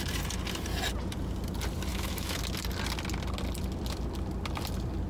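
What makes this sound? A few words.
eating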